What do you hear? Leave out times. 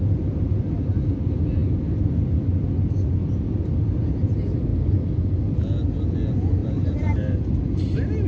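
Steady low rumble of airliner cabin noise, the engines and rushing air heard from inside the cabin at a window seat, with faint voices here and there.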